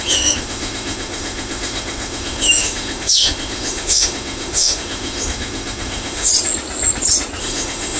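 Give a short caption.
Common myna nestlings giving begging calls.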